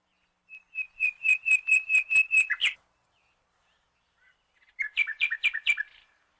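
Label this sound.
bird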